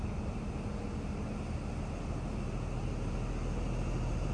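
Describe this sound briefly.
Class 43 HST diesel power car running slowly into a station with a steady rumble.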